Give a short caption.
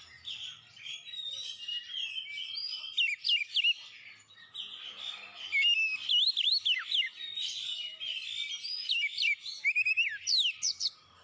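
Male oriental magpie-robin singing.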